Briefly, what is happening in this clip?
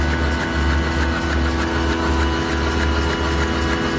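Non-woven facial tissue V-folding machine running: a steady mechanical drone with several held tones over it and a light, fast, regular ticking.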